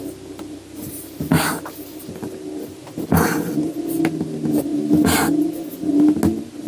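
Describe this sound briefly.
Embroidery needle and thread being drawn through coarse linen fabric.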